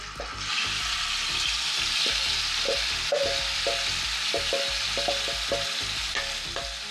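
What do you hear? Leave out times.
Food frying and sizzling in a frying pan on a gas stove while it is stirred, the utensil scraping and clicking against the pan.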